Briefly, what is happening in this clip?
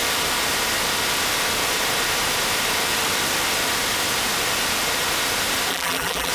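Steady loud hiss of static with a few faint steady tones under it, unchanging throughout, with no speech or other events.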